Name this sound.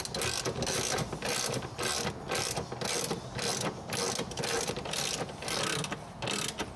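ratchet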